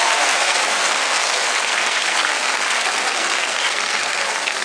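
A large audience applauding, a dense steady clapping.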